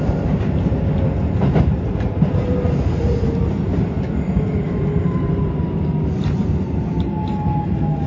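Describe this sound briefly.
Keisei Electric Railway electric train running, heard from the driver's cab: a steady rumble of wheels on rail with occasional sharp rail clicks.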